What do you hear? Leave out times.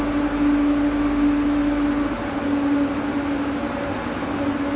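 Refrigerated truck's cooling unit running with a steady hum and one strong low tone, with an occasional faint knock of a box or crate being set down.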